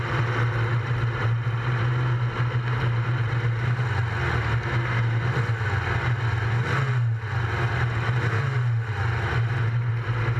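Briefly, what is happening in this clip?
Racing buggy's engine running hard at a fairly steady pitch, heard from a camera mounted on the car.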